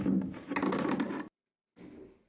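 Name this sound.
cordless screwdriver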